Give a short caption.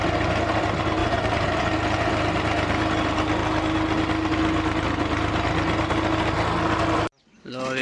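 Farm tractor's diesel engine running steadily under way, a constant low drone.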